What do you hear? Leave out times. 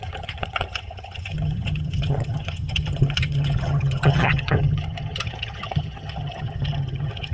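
Underwater water noise heard through a camera housing: sloshing and gurgling with a low rumble and scattered small clicks.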